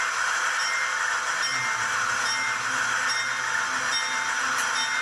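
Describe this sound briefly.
Sound-decoder recording of a GE diesel-electric locomotive engine, played through the small onboard speaker of an ESU LokSound-equipped HO scale model, running steadily.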